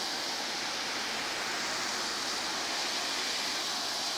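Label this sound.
wet street traffic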